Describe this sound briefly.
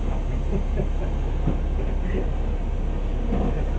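Steady low hum of a stationary passenger train carriage, with a few faint scattered knocks.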